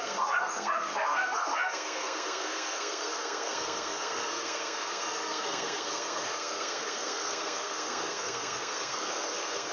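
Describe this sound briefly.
Handheld hair dryer blowing steadily.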